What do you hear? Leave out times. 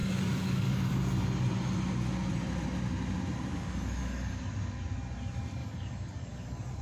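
Passenger train passing at speed: a steady rumble of coaches on the rails.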